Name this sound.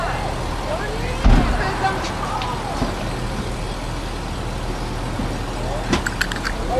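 car door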